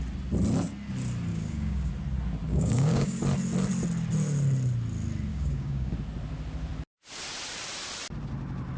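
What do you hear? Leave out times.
Lada Priora four-cylinder engines with loud aftermarket exhausts, revved in turn: the engine note rises and falls with throttle blips.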